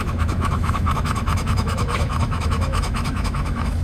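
The coating being scraped off a scratch-off lottery ticket in quick, evenly repeated short strokes.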